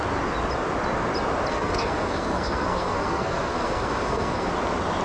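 Fast, shallow river rushing steadily over stones, with a few faint high chirps about one and a half seconds in.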